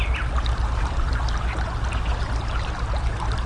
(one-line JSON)
{"title": "Shinjocho, Moriyama, Shiga Prefecture, Japan - Yasugawa Small Rapids", "date": "2014-07-18 10:35:00", "description": "Yasugawa (river) small rapids, crow, Japanese bush warbler, aircraft, and traffic on a nearby bridge, Shinjo Ohashi.", "latitude": "35.10", "longitude": "135.99", "altitude": "84", "timezone": "Asia/Tokyo"}